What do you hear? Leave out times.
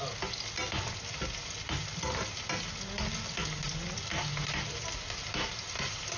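Diced onions sizzling in oil in a nonstick frying pan while a spatula stirs them, tapping and scraping against the pan many times at an irregular pace.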